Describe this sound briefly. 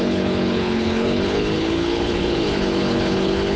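Turbocharged 5.3 LS V8 in an OBS Chevy pickup revving hard during a rolling burnout.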